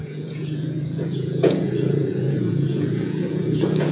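A motor vehicle's engine running steadily, a low even hum, with a few sharp clicks over it, twice clearly: once at about a second and a half and again near the end.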